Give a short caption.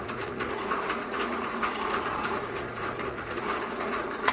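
Drill press running as a twist drill bit is peck-fed into aluminum held in a vise.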